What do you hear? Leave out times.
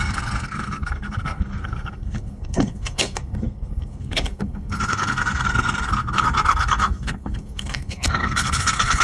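Marker tips scraping across paper in long colouring strokes, a scratchy hiss with a faint squeaky ring, broken by short pauses as the pen lifts.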